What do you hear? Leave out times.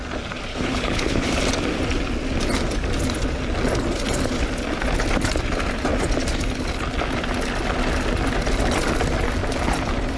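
Wind buffeting the microphone of a mountain bike descending a loose dirt trail, with the tyres crunching over gravel and the bike rattling.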